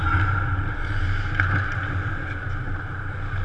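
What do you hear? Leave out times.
Ice-rink ambience during a pickup hockey game: a steady arena hum with occasional sharp clacks of sticks and puck.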